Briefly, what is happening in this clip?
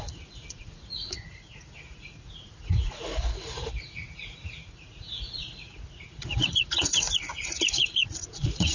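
Young chicks peeping in scattered clusters of short, high chirps, with bursts of rustling in between.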